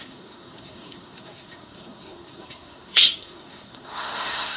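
Art materials handled on a tabletop: a few light clicks, one sharp tap about three seconds in, then just under a second of rubbing or scraping.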